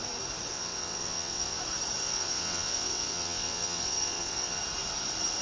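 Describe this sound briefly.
Steady, high-pitched jet turbine whine with a lower hum underneath from a parked Boeing 747 (the VC-25A Air Force One), running at idle on the ramp.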